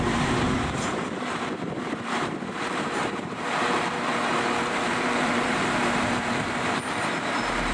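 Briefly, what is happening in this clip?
Northern Ireland Railways Class 4000 diesel multiple unit moving along the platform: a steady diesel engine drone over the rumble of wheels on the rails.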